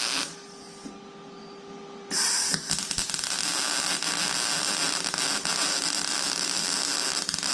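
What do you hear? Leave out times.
Wire-feed welder arc-welding steel square tubing to a steel base plate, a steady crackling hiss. It runs in two passes.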